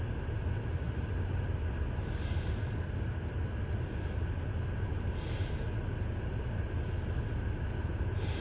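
Soft breaths about every three seconds, three in all, over a steady low rumble.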